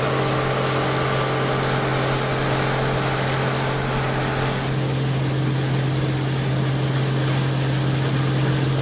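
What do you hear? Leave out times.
Modern combine harvester running steadily while harvesting soybeans, a constant engine hum with higher tones above it.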